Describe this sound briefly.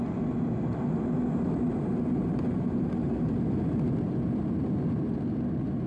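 Boeing 737-500's CFM56 jet engines heard inside the cabin over the wing: a steady, heavy rumble that slowly grows louder as the aircraft rolls along the runway, with a faint high whine climbing in pitch.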